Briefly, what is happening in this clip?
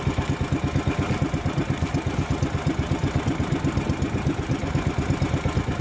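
Small fishing boat's engine running steadily with a fast, even putter.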